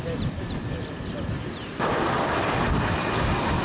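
Toyota FJ Cruiser's engine running as it drives slowly across grass, a low rumble with a few faint bird chirps over it. About halfway through, the sound jumps suddenly to a louder, rushing noise with the vehicle heard close by.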